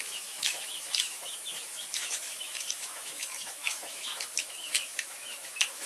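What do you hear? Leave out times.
Two people eating by hand: many small, irregular wet clicks of chewing and lips over a faint steady hiss.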